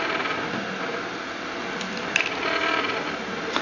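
DIY EleksMaker laser engraver running an engraving job on an aluminum plate: its stepper motors drive the laser head with a steady mechanical whine that shifts in pitch from one move to the next, with a couple of short clicks.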